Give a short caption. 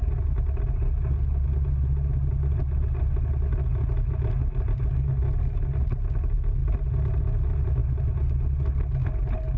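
Off-road vehicle's engine running steadily under way on a dirt road, with heavy wind rumble on the microphone throughout.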